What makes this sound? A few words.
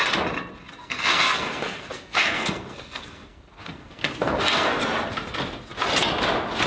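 impact driver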